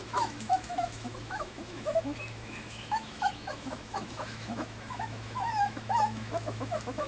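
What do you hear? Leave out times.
A litter of three-week-old standard poodle puppies whimpering.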